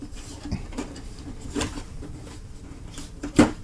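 Cardboard packaging being handled and opened by hand: scattered light scrapes and taps, with one sharper click about three and a half seconds in.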